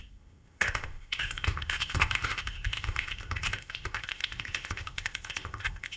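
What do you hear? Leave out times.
Fast, continuous typing on a 60% mechanical keyboard with lubed Gsus switches, DSA keycaps and a four-point-mounted carbon fibre plate with o-rings under the PCB: a dense stream of key clacks, broken by a few short pauses.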